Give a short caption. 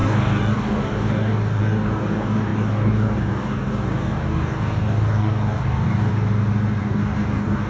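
John Deere X320 riding lawn tractor's engine running steadily while mowing, a constant low drone.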